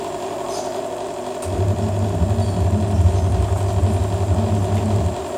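A vehicle engine running, a low rumble that starts about one and a half seconds in and cuts off near the end, over a steady background hum.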